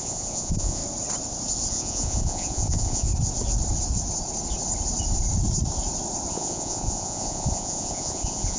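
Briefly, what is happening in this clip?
Insects shrilling steadily in a high, even drone.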